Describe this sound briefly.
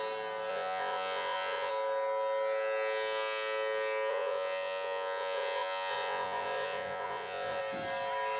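Federal Signal Thunderbolt 1000T rotating dual-tone civil defense siren sounding a steady two-pitch tone during a test.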